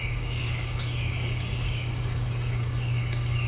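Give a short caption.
A chorus of many songbirds chirping and singing together without pause, over a steady low hum.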